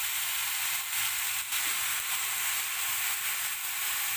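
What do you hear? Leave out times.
Raw chicken pieces sizzling in hot oil in a stainless steel pot, a steady hiss with a faint click or two. The chicken has just gone in on top of sautéed ginger, the searing stage of cooking chicken tinola.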